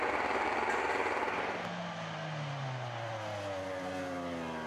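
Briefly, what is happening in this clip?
Yamaha YZR-M1 MotoGP bike's inline-four engine revving hard, its pitch swinging up and down.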